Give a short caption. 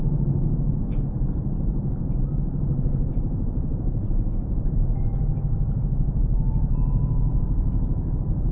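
Snowmelt dripping in irregular sharp ticks over a steady low rumble.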